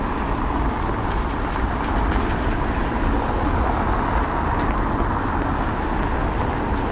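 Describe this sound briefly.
Road traffic on a rain-wet city street: a steady wash of tyre and engine noise with a low rumble, swelling and fading several times as vehicles pass.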